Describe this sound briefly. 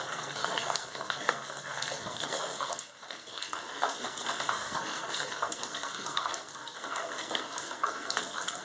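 Water leaking through a sodden ceiling, falling in thin streams and drips that splash onto the floor in a steady, dense patter.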